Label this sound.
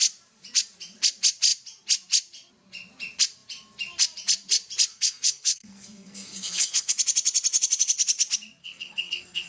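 bulbul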